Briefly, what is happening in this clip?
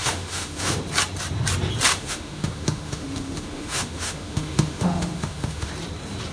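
Small metal mesh sieve being shaken and tapped over a bowl to sift baking powder: faint, irregular light taps and clicks with a soft rustle between them.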